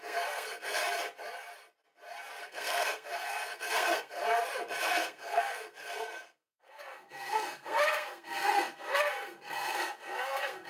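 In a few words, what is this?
hand saw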